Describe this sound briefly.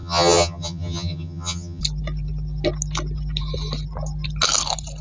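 Close-up chewing with many sharp, irregular crunches as a person eats rice, vegetables and crisp fried papad by hand.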